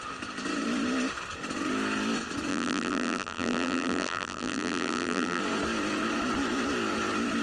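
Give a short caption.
2012 KTM 300 XC's two-stroke single-cylinder engine pulling under load, its note wavering up and down as the throttle is worked, with short drops several times as it is rolled off and opened again.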